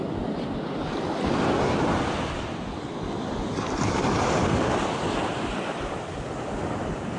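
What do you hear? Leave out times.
Small surf waves breaking and washing up the sand.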